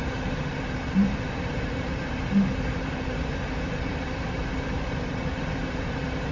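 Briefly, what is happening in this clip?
Steady low rumble of a parked semi truck's engine idling, heard inside the cab, with a constant hum over it. Four short low beeps sound over it.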